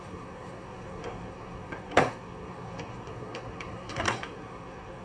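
Metal-on-metal clacks from a Honda SL125's aluminium crankcase half being lifted off over the transmission shafts and gears: one sharp clack about one and a half seconds in, then a short cluster of clicks a couple of seconds later. A low steady hum sits underneath.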